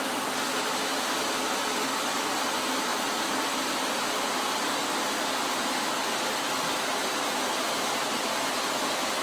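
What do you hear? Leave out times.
Vacuum cleaner running, a steady rush of air with no change in pitch or loudness.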